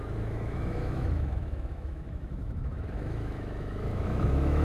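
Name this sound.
motorcycle engine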